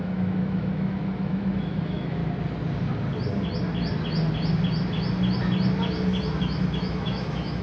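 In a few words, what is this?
bird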